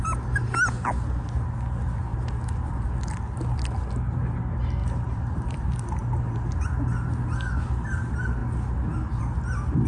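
Newborn pomsky puppy squeaking: a few short, high-pitched cries about a second in, then fainter little squeaks later on, with small clicks from the puppy mouthing a finger. A steady low hum runs underneath.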